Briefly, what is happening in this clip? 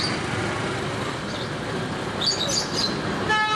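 Road traffic noise.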